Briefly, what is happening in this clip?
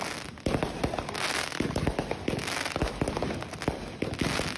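Aerial fireworks bursting overhead in a rapid, continuous barrage.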